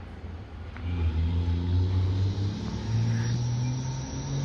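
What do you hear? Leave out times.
Low engine rumble of a motor vehicle.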